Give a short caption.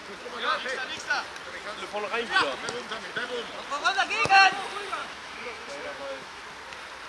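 Footballers' shouts and calls on the pitch, in short bursts of voice over a steady outdoor hiss.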